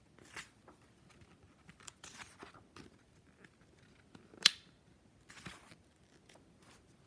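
Pages of a hardcover book being handled and turned by hand: faint paper rustles and small clicks, with one sharp click about four and a half seconds in.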